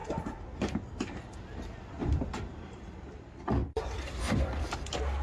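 A few scattered light knocks and bumps of wooden poles and boards being handled and set in place, the sharpest about three and a half seconds in, over faint outdoor background.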